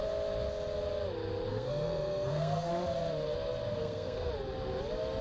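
FPV quadcopter's brushless motors and propellers whining, heard from the camera on the quad itself, the pitch dipping and climbing again several times as the throttle changes.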